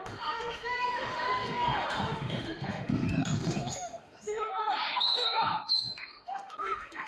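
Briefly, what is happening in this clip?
Basketball game sounds in a gymnasium: a burst of crowd cheering right after a free throw.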